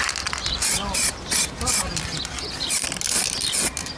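Aerosol spray-paint can sprayed in a rapid series of short bursts, each a brief hiss, with one slightly longer spray about three seconds in.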